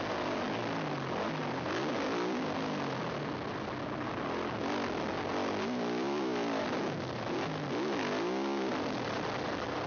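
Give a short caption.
Yamaha YZ450F four-stroke single-cylinder motocross engine heard on board, its pitch rising and falling again and again as the throttle is opened and closed, over a steady rough noise.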